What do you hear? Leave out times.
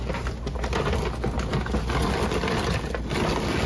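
A plastic bag of cooked shrimp crinkling and rustling as the shrimp are shaken out into a pot of boiling seafood-boil broth, with irregular crackly clicks and the broth bubbling.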